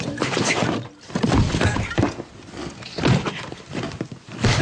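A fistfight: irregular heavy thuds, blows and knocks, the strongest about one and a half seconds in, near three seconds in, and just before the end.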